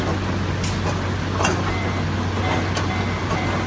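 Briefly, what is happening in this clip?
Narrow-gauge industrial train of empty flat wagons rolling over a road level crossing: a steady low rumble with irregular sharp metallic clicks and knocks from the wheels on the rails.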